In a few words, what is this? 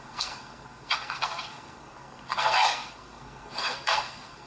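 knocks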